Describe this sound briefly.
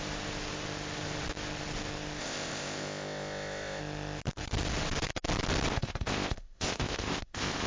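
Loud hiss of static from an analog FPV video link's audio channel.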